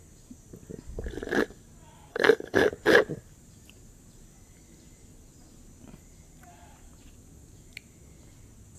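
A person's non-speech vocal sounds: one short burst, then about a second later three loud bursts in quick succession, against quiet room tone.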